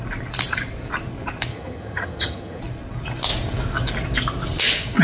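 Close-up eating sounds: snow crab shell crackling as the meat is picked and pulled out, with chewing, as scattered small clicks and crackles; the loudest, a sharp crack, comes near the end.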